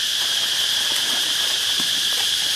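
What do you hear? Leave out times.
Steady, high-pitched insect chorus droning without a break.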